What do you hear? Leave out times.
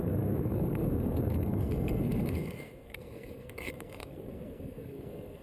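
Wind buffeting the microphone of a pole-held camera in the airflow of a tandem paraglider flight.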